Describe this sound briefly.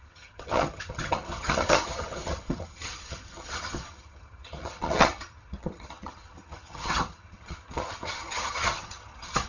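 A cardboard trading-card hobby box being opened by hand and its wrapped card packs pulled out and set down on a table: irregular rustling and scraping of cardboard and pack wrappers with a few sharp taps.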